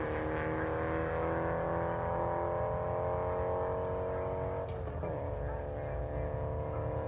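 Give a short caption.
Two cars accelerating hard side by side in a drag race, their engines climbing steadily in pitch.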